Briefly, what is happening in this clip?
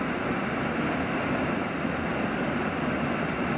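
Loud, steady rushing of turbulent white water churning over rock.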